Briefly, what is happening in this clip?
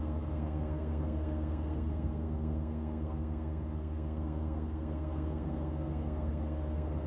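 Airboat's engine and air propeller running at a steady cruising speed, loud and even with a constant pitch.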